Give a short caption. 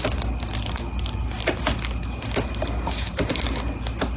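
Front-panel knobs and pushbutton switches of a Marantz 4400 receiver being turned and pressed: an irregular run of quiet, sharp clicks over a faint low hum.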